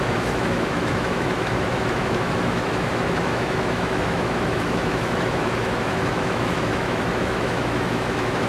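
Steady room tone: an even hiss with a faint low hum underneath, unchanging, with no distinct events.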